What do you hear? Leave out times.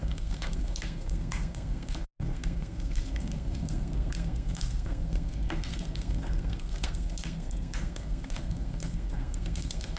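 Wood fire burning in a brick fireplace, crackling with frequent irregular sharp pops from the burning logs and twigs over a steady low rumble of the flames.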